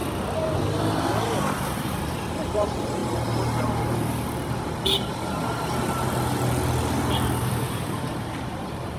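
Busy city street traffic: motor vehicle engines running steadily close by, with people's voices in the background. Two short sharp clicks or knocks, about two and a half and four and a half seconds in.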